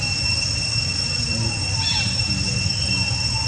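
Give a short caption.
Insects droning in the trees: a steady high-pitched whine held on two pitches, over a low background rumble.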